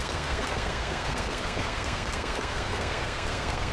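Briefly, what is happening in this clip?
Light rain falling steadily in woods: an even patter with scattered individual drops ticking.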